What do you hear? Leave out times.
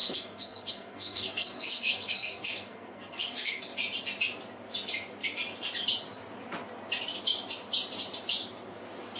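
High-pitched chirping squeaks from a cat game video playing on a television, coming in quick runs with short pauses between them.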